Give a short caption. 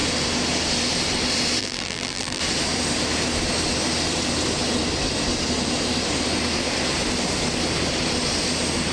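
UH-60 Black Hawk helicopter's turboshaft engines running steadily on the ground with a high whine, its main rotor turning.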